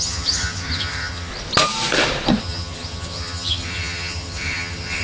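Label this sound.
air rifle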